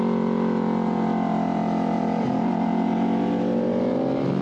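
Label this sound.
motorcycle engine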